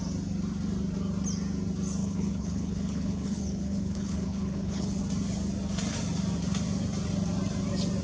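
A steady low engine drone runs throughout, with short high chirps and a few faint clicks over it.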